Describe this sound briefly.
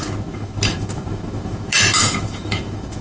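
Metal spoon clinking and scraping against a bowl and a cooking pot while fried celery and walnuts are spooned onto rice.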